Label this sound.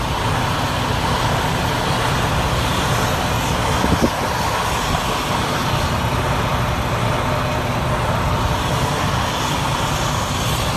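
vehicle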